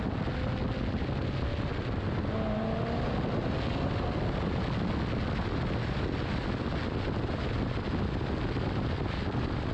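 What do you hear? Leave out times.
Steady, loud wind buffeting on the microphone of a camera riding on a moving vehicle at road speed, with road and engine noise underneath.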